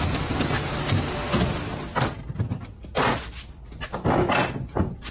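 A handful of faint, separate knocks and clunks from wooden boards and clamps being handled on a workbench during a glue-up.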